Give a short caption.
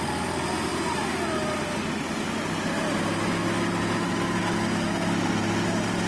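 Off-road 4x4's engine running with changing revs.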